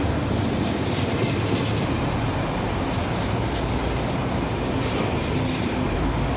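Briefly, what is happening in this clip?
Southbound KTT through train of double-deck coaches, hauled by a Lok2000 electric locomotive, running past.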